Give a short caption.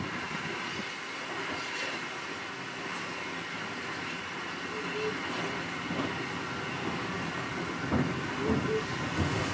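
Railway carriage running along the track, heard from on board: a steady rumble and clatter of wheels on rail, with now and then a faint click at a rail joint.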